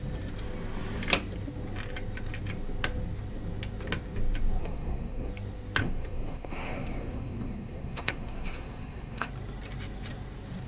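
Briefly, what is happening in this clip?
Small plastic clicks, taps and rustles as flat ribbon cables are handled and pushed into their connectors inside an opened DVD player chassis, with a few sharper knocks.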